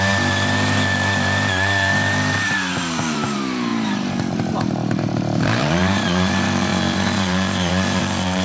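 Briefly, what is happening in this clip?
CY80 mini cultivator's small engine running at speed as its 10-blade rotary tines till the soil.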